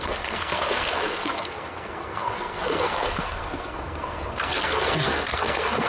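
Hooked pink salmon thrashing and splashing at the surface of shallow river water beside rocks, with a landing net dipping in the water. The splashing grows louder about four and a half seconds in.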